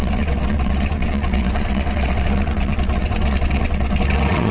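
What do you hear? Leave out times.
Supercharged V8 of a 1968 Mustang GT500 replica, its blower standing up through the hood, idling loudly as heard from the driver's seat.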